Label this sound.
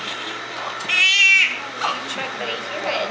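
baby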